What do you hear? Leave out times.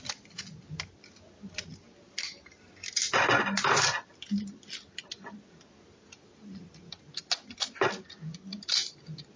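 Small sharp clicks and knocks of a metal screwdriver and fingers handling a plastic toy train chassis.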